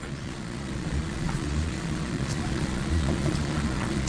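Steady low rumble with a constant hum beneath it, the room's background noise such as ventilation, with a few faint ticks.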